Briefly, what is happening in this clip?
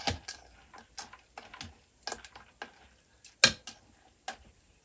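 Metal ladle stirring small crabs in liquid inside a plastic jar.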